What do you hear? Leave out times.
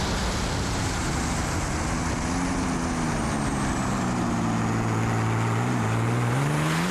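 A 6.7 Cummins race diesel with compound Garrett turbochargers, heard onboard the race truck under hard driving. Its note rises and falls through the bends, with several sudden drops in pitch, over constant wind rush.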